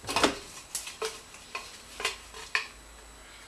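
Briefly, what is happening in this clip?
Tin snips cutting into the thin steel of a food can: irregular sharp metallic snips and clinks.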